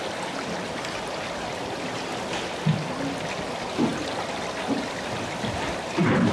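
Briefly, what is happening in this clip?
Seawater running and splashing steadily into a live-seafood tank.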